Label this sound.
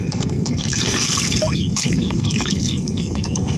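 spade digging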